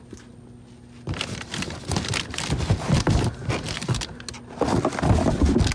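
Cardboard boxes and plastic bags being shifted and rummaged through in a dumpster: scraping cardboard and crinkling plastic in two bouts, the first starting about one and a half seconds in and the second, louder one ending shortly before the end.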